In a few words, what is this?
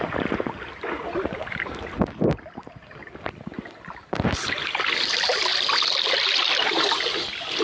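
water splashing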